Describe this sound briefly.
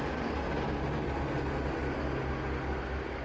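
A motor vehicle passing by.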